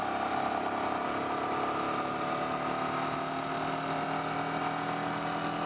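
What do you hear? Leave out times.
Yamaha XV750 Virago's air-cooled V-twin engine under way.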